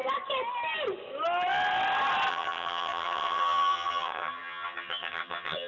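A boy shouting into a microphone through a loudspeaker: a few quick words, then one long held shout lasting about three seconds, with a crowd cheering.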